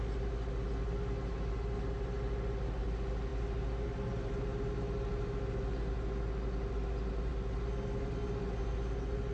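JCB telehandler's engine running steadily, heard from inside its cab, with a steady hum over a low rumble.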